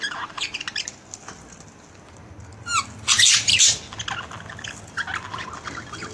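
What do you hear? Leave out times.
Budgerigars chirping and calling in short bursts.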